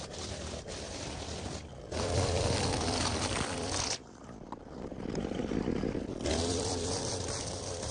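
Gas string trimmer engine running at high speed as the line cuts through tall grass and weeds. The sound drops away for about two seconds midway, then comes back to full speed.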